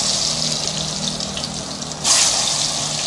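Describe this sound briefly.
Banana wedges frying in hot oil in a pan.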